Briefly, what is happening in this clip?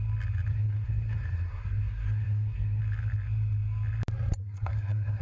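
Steady low drone of a trolling boat's engine and propeller with water rushing past, muffled as heard from a GoPro towed on a downrigger cannonball.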